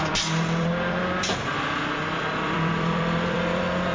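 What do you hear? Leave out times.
Mitsubishi Lancer WRC05 rally car's turbocharged four-cylinder engine heard from inside the cockpit, revving hard and dropping back again and again through gear changes at stage speed, with frequent sharp cracks along the run.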